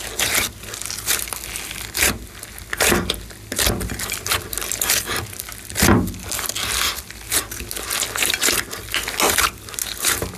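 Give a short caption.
Glossy slime with foam beads mixed in being kneaded, pressed and stretched by hand, giving a dense run of irregular wet clicks, pops and crackles.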